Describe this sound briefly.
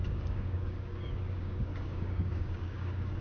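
A steady low engine hum runs throughout.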